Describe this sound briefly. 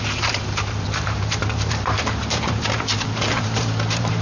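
A horse walking on packed snow and slush: an irregular run of soft hoof crunches and thuds over a steady low hum.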